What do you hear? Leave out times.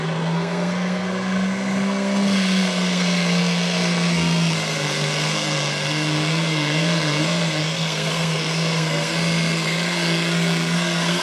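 John Deere 4430 classic super stock pulling tractor's turbocharged six-cylinder diesel running hard at full throttle while pulling a weight sled.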